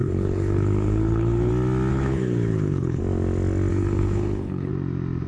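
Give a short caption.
Coolster 125cc single-cylinder four-stroke dirt bike engine, heard from the rider's position.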